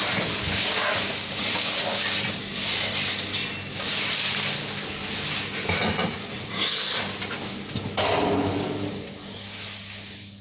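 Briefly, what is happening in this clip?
KONE traction elevator car travelling in its shaft: a steady low hum with intermittent knocks, clicks and rubbing noises from the moving car.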